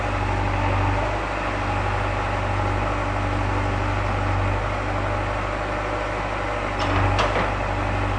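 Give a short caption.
JCB 3DX backhoe loader's diesel engine running steadily while the backhoe arm and bucket work, with a few short knocks.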